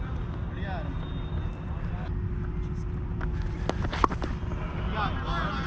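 Steady low wind rumble on a body-worn camera's microphone, with faint distant shouts and a couple of sharp clicks about three and a half seconds in.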